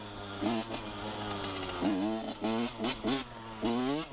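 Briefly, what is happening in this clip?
Dirt bike engine being ridden, its pitch rising and falling over and over as the throttle opens and closes.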